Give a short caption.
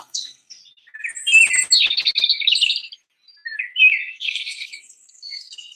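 Recorded dawn chorus of songbirds.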